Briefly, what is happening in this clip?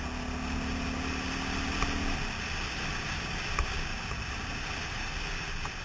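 KTM 530 dirt bike's single-cylinder four-stroke engine running under way, its note coming up in several stretches over a steady rush of wind and road noise, with scattered clicks.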